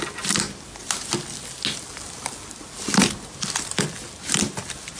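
Hands pressing and kneading a thick, fluffy slime in a plastic tub: quiet, irregular squishes, about ten short separate sounds with near silence between them.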